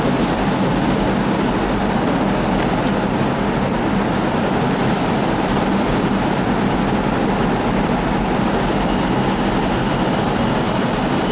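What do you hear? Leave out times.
Steady background hum and hiss, with faint ticks and short squeaks of a marker pen writing on a whiteboard.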